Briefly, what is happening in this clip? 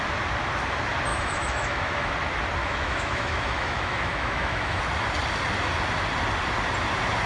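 Steady outdoor rumble of road traffic, with a few faint, very high chirps now and then.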